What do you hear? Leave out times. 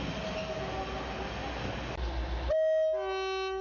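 Several British trains sounding two-tone horns, with short blasts alternating high and low notes, cut one after another. Between the horn blasts is the rumble of trains running through the station.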